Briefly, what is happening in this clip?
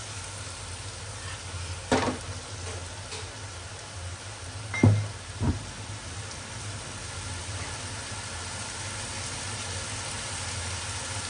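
Minced pork sizzling in a wok, the hiss growing louder as dark sauce cooks in. There are two single knocks first.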